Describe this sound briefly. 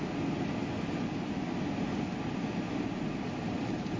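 Steady low rumble of a vehicle's engine and road noise heard from inside the cab as it moves off slowly under light throttle.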